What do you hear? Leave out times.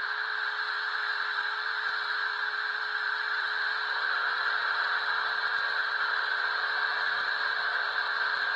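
Steady steam hiss with a constant whine underneath, played through the speaker of a Märklin T 18 gauge 1 model steam locomotive's ESU LokSound sound decoder while the engine stands still.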